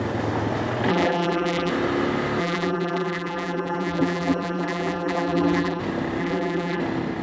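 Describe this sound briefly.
A motor vehicle's engine running steadily as it moves slowly, its pitch rising and falling gently with the revs.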